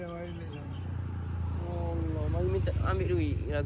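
An elderly man speaking haltingly, over the low rumble of a motor vehicle engine that grows louder from about a second in.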